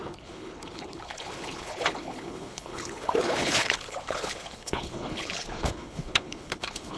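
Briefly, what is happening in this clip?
Water splashing and sloshing in short irregular bursts as a hooked fish is brought to the bank and landed, with scattered clicks and knocks among it.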